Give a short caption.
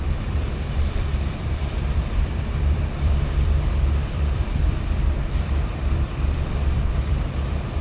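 Steady low rumble of a cruise ship under way, with wind buffeting the microphone.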